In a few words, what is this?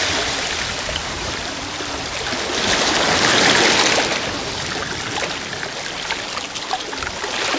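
sea waves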